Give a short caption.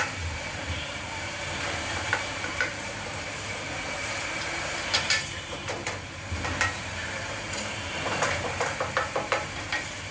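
Steady hiss of food cooking on a gas stove, with a wooden spatula scraping and knocking against a metal kadai as vegetables are stirred.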